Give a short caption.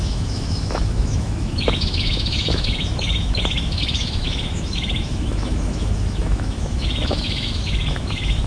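Outdoor ambience of birds calling over a steady low rumble: scattered small high chirps throughout, and three runs of quick, harsh repeated notes from one bird, the longest about eight notes in a row.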